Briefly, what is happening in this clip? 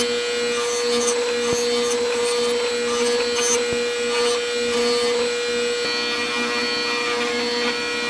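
Electric bench motor running with a steady hum, spinning a soft carding wheel that brushes loose rust off rust-blued steel parts held against it.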